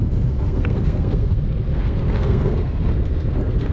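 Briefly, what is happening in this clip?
Wind buffeting the microphone of a camera on a moving mountain bike, over a steady low rumble from the tyres on a dirt forest trail. Short clicks and rattles from the bike come through irregularly.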